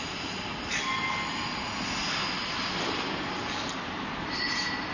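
Steady workshop background noise, with a few faint, brief high-pitched squeals.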